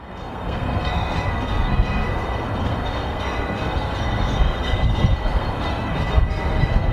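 A steady low rumble and hiss, fading in over the first second, with a faint steady high whine running through it. Near the end a siren starts winding up, rising in pitch.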